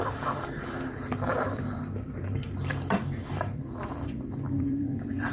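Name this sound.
spoon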